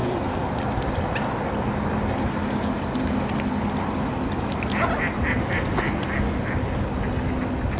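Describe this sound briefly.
Mallards quacking.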